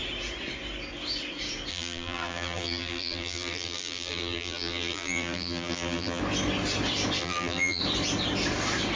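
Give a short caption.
Small caged parrots chirping and twittering, many short high calls throughout.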